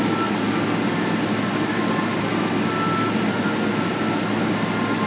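Cabin noise inside a Boeing 777-300ER taxiing, heard from a window seat over the wing: a steady low rumble and hum from its GE90-115B engines at taxi power, with faint high whining tones coming and going.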